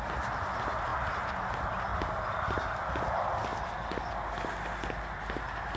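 Footsteps on an asphalt road at a walking pace of about two steps a second, over a steady background hiss and rumble.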